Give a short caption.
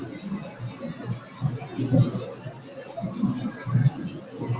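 Felt-tip marker scratching over paper in rapid strokes, its side rubbed across the sheet to fill in a large area, faint, with a few soft low thuds of hand and paper against the desk. The orange marker is starting to run out.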